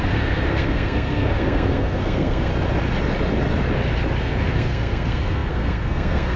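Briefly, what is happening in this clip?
Motorcycle engine running steadily under way, with wind rushing over the microphone.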